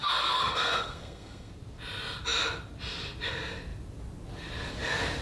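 A few faint, short breaths from a woman moving on a bed, with a soft low thump near the end.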